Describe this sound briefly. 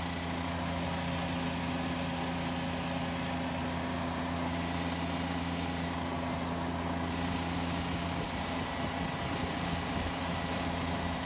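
Kubota G5200 garden tractor's diesel engine running steadily while the tractor pushes snow with its front blade.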